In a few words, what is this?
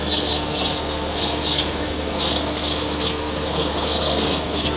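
meadow chirping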